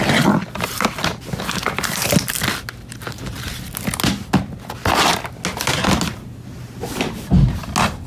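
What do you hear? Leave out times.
Plastic DVD cases being handled and opened: many sharp clicks and clacks, with scraping and rustling in between.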